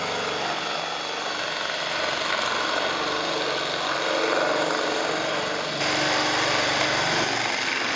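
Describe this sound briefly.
Cordless drill driving a Malco Turboshear CM attachment, shearing steadily through corrugated metal roofing sheet.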